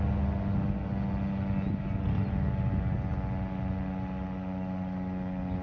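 Federal Signal STH-10A rotating two-tone siren sounding at a steady pitch, its two tones forming a sustained chord.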